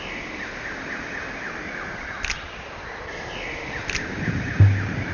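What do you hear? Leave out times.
Water rushing and lapping against a canoe hull as it moves along the river.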